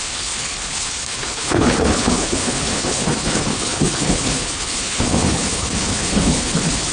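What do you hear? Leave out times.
Thunderstorm.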